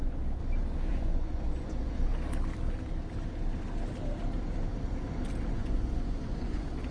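A steady low mechanical hum under a constant rushing noise, with a few faint clicks.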